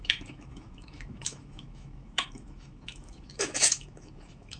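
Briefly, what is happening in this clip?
Close eating sounds of people chewing pounded yam with okra soup: irregular wet mouth smacks and sharp clicks, a few louder ones standing out over a soft low background.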